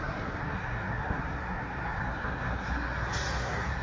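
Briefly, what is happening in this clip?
Steady vehicle and engine noise.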